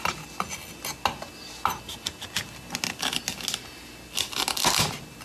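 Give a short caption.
Kitchen handling sounds while asparagus is prepped on a wooden cutting board: a clear plastic produce container clicking and crackling, and spears, knife and peeler set down with irregular sharp knocks.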